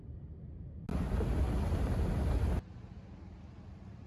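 Steady low road rumble of a car driving on a highway. About a second in, a loud rushing noise breaks in for under two seconds, then cuts off abruptly.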